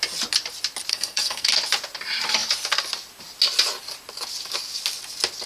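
Handling noise as a sump pit lid is lifted off and the pump's power cord pulled up through it: a run of irregular clicks, knocks and scrapes, with sharper knocks about one and a half and three and a half seconds in.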